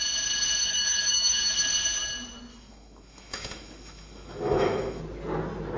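A school bell ringing steadily for about three seconds, then stopping. A sharp click follows, then some shuffling movement noise near the end.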